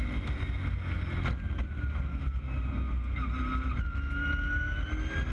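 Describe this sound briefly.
Street stock race car's engine at racing speed, heard from the cockpit.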